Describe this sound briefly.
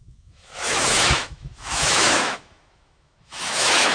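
Weco 'New Revolution' 65-gram skyrockets fired one after another.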